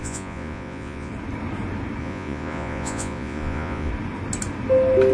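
A few faint computer mouse clicks on the taskbar eject menu, then near the end Windows' falling two-note device-disconnect chime as the USB flash drive is ejected.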